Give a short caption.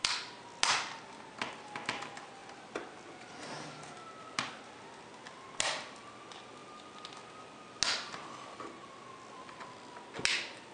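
Plastic snap clips of a netbook's LCD bezel popping loose as the bezel is pried off by hand: about a dozen sharp, irregular clicks and snaps.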